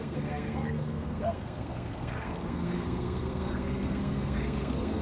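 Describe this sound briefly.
Traffic at a road intersection: an engine hum early on.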